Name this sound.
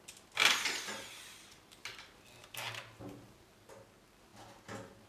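shop vacuum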